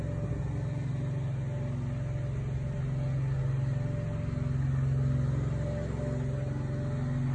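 Engine of a truck-mounted carpet-cleaning machine running steadily at constant speed, a low hum with a few steady tones, growing a little louder about halfway through and then easing back.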